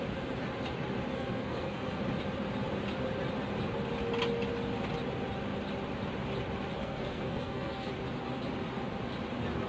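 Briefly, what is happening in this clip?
Intercity coach bus running on the road.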